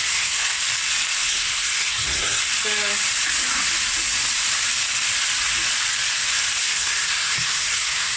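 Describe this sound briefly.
Diced chicken breast frying in olive oil in a stainless steel pan, a steady sizzling hiss, with a wooden spatula stirring and scraping through it now and then.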